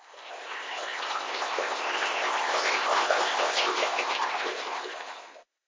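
Stream water flowing and gurgling. It fades in over the first couple of seconds and cuts off abruptly just before the end.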